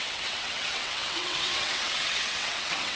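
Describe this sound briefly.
Several electric radio-controlled off-road buggies racing on a track, giving a steady high hiss of motors, gears and tyres.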